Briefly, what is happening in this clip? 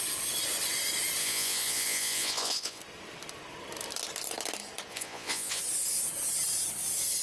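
A car tyre rolling slowly over asphalt and crushing plastic toys, crunching and crackling with sharp cracks. It comes in several separate stretches, each starting and stopping abruptly.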